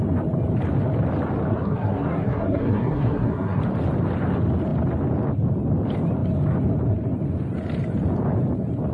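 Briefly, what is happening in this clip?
Heavy wind rushing over an action camera's microphone during a fast mountain-bike descent, with short knocks and rattles from the bike over rough trail.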